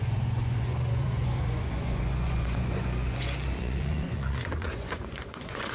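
A low engine hum, as of a motor vehicle running close by, for about four seconds before it drops away abruptly. It is followed by a run of sharp clicks and crackles.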